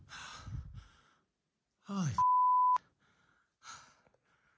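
A single steady censor bleep, just over half a second long, comes about two seconds in and covers a swear word right after a falling exclamation. Around it are a person's breathy gasps and sighs.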